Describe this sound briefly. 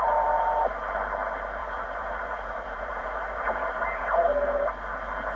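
ICOM IC-R8500 communications receiver giving band hiss in upper-sideband mode as its tuning dial is turned across the 20-metre amateur band.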